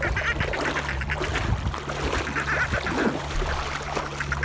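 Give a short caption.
Feet splashing and churning through shallow river water as a child runs and wades, a quick, irregular run of splashes, over a steady low hum.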